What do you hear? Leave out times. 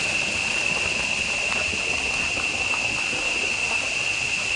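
Steady, high-pitched chorus of insects: one unbroken tone with a fainter hiss above it.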